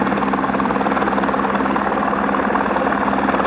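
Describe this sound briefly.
Aérospatiale AS 350 B Ecureuil single-turbine helicopter flying with a sling load hanging beneath it, its rotor and engine hum steady.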